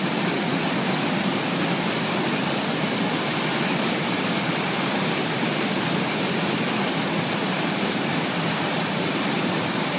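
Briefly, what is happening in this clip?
Waterfall pouring over a rock ledge into a pool: a steady, even rush of falling water with no change in level.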